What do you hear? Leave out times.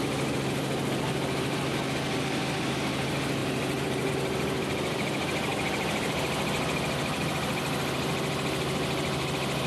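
Helicopter in flight heard from inside the cabin: a steady drone of engine and rotor with a constant hum at several fixed pitches.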